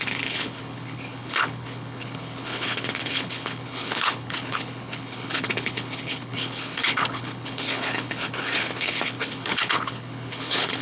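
Pages of a paper booklet being turned one after another: four sharp page flips about every three seconds, with soft paper rustling between them.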